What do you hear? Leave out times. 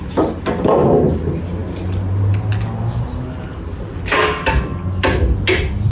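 A few knocks of wooden boards being handled.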